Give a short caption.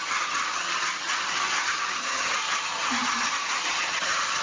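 Small remote-control toy helicopter's electric rotor motor whirring steadily as it lifts off and flies.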